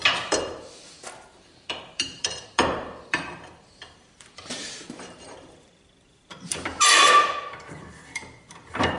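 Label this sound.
bench vise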